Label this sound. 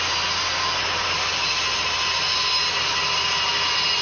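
power saw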